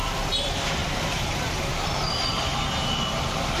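Street traffic noise: motor vehicles running close by with a steady low rumble, mixed with the voices of a crowd.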